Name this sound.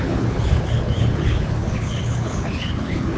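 bird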